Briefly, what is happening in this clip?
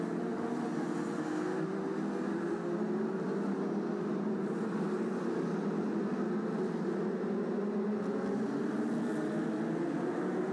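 A pack of BriSCA F2 stock cars racing, many engines running loudly together, their pitch rising and falling and overlapping as the cars go round the oval.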